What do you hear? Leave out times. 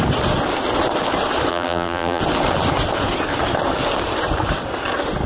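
Wind and shirt fabric rubbing over the microphone while a bicycle rides along a bumpy dirt trail.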